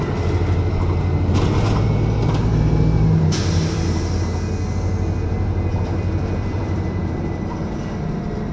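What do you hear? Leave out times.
Cabin sound of a 1996 Nova Bus RTS diesel transit bus under way: a steady engine drone and a thin transmission whine that step and glide with speed, with rattles and knocks from the body.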